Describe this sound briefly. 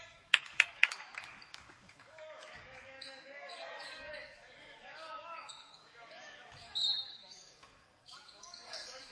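Basketball game in a reverberant gym: players and spectators shouting and calling out, the ball bouncing on the hardwood court and short high sneaker squeaks now and then.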